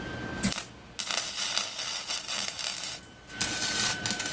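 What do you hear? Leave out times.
Hand-held electric grinder switched on.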